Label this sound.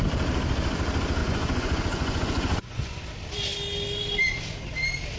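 vehicle engine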